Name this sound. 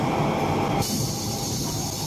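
packing machine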